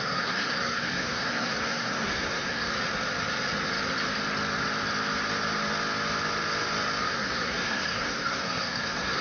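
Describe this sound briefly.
Lambretta SX 200 scooter's single-cylinder two-stroke engine running on the move, its pitch rising and falling several times with the throttle, over a steady rush of wind and road noise.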